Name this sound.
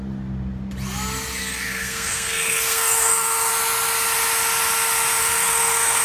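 rotary tool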